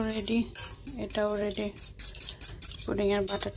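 Metal fork clinking and scraping against a stainless steel pot while whisking a liquid pudding mixture: a quick, irregular run of clicks. Held, pitched notes sound behind it.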